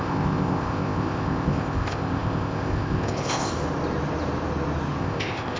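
Dry toor dal, black peppercorns and dry ginger pieces rattling briefly into a steel kadai three times, the biggest pour about halfway through, over a steady low hum.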